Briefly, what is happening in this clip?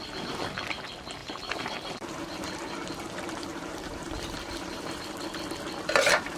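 Pointed gourd and potato curry simmering and sizzling in a metal pot, with a spoon stirring and knocking against the pot a few times.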